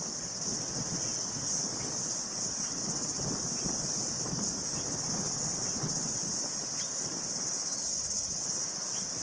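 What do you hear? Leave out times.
A steady, high-pitched insect chorus, unbroken throughout, over a faint low rumble.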